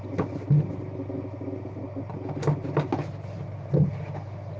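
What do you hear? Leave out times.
Handling noise of trading-card packaging: thick clear plastic card holders and a cardboard card box knocking and clicking on a tabletop as they are moved and opened.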